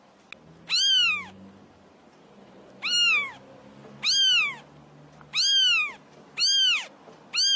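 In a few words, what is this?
kitten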